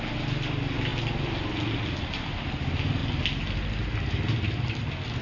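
Motorcycle engine idling with a steady low rumble, with light ticks of rain.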